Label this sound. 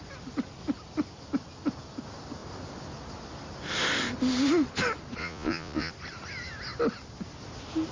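crying man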